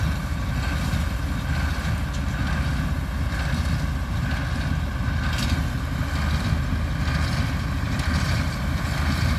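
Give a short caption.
Ford New Holland 7840 tractor's six-cylinder diesel running steadily under load as it pulls a New Holland Hayliner 370 small square baler picking up hay, with repeated faint knocks from the baler's works.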